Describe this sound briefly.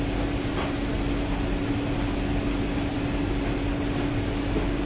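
Steady drone of a ship's machinery.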